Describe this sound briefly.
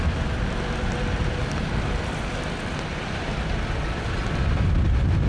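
Tractor engine pulling a plough, with strong wind buffeting the microphone.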